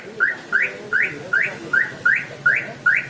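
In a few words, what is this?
car alarm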